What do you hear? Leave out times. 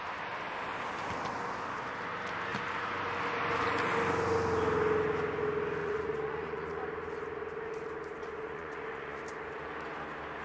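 A motor vehicle passing.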